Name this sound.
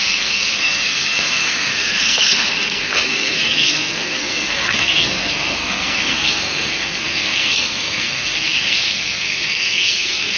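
insects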